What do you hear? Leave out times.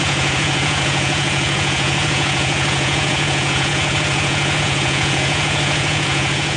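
Bandsaw mill sawing a teak log lengthwise: a steady mechanical drone from the saw's drive with the hiss of the blade cutting through the wood.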